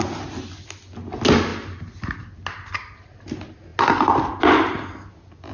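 Handling noise from Blu-ray cases being slid into a cardboard slipcase box: scrapes and a few knocks. The loudest is a sharp knock a little before four and a half seconds in, as the box is set down on the marble tabletop.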